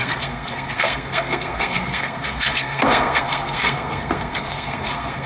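Large detail brush scrubbing a wet engine bay, a run of short scratchy strokes agitating degreaser to lift the grime, with one sharper knock about three seconds in.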